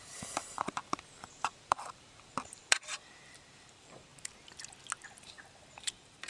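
A spatula stirring raw chicken pieces with water and chili seasoning paste in a pot: wet sloshing with irregular small clicks and taps.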